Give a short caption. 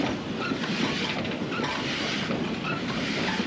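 Glover steam logging locomotive working slowly.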